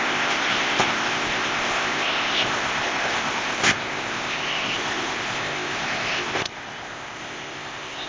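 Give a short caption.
Steady rushing of falling water from a waterfall and its cascades.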